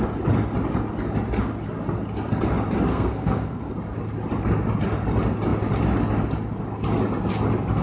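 Steady road noise inside a car driving fast on a highway: a constant low engine and tyre drone with wind rushing in through the open side windows.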